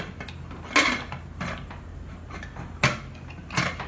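Stainless-steel pressure cooker lid being fitted onto the pot and twisted shut, with a few sharp metal clinks and scrapes against the rim.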